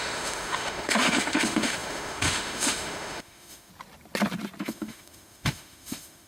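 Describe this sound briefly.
A bucket of ice water dumped over a person's head.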